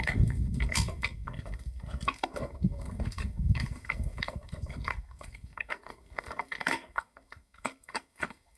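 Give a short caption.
A white Jindo dog eating scraps off a wooden deck: irregular crunching, licking and clicking, with its metal tie-out chain clinking against the boards.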